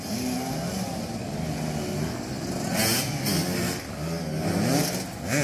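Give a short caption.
Several motoball motorcycles running at once, their engines revving up and down so that the pitches rise and fall over each other.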